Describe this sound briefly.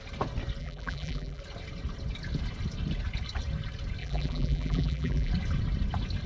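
Water lapping against a small aluminium boat's hull, with wind rumbling on the microphone.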